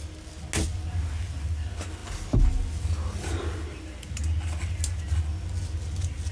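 Scissors snipping a packaging tie on a doll's hair, one sharp snip about half a second in, then a louder low thump and a few faint clicks of handling, over a steady low hum.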